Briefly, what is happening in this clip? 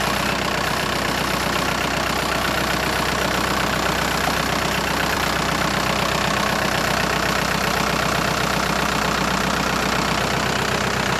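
Kubota L5018 tractor's diesel engine idling steadily.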